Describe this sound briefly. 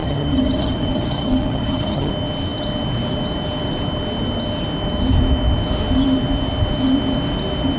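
Stationary electric-hauled passenger train at a platform: a steady electrical whine and hum from its on-board equipment.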